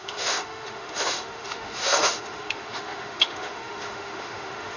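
A person slurping udon noodles: a few short, noisy slurps, the loudest about two seconds in.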